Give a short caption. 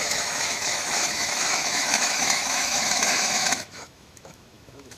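Ice auger cutting into lake ice.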